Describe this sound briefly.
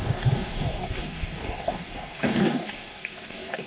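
Underwater camera sound.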